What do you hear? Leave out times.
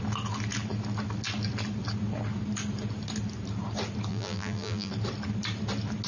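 Close-miked eating sounds of chicken curry and rice: irregular wet chewing smacks and mouth clicks.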